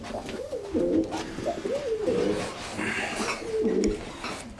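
Racing pigeon cock cooing over and over, a string of coos that swell and fall in pitch, the courting call of a cock with a newly paired hen.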